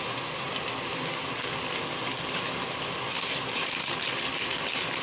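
Chicken frying in masala in a steel pot with a low steady sizzle. About three seconds in, a fast run of crinkling clicks starts as the Shan spice-mix packet is shaken out over the pot.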